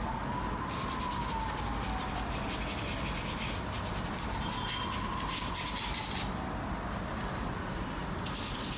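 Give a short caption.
A bristle paintbrush rubbing black acrylic paint onto canvas in stretches of strokes with short pauses, faint.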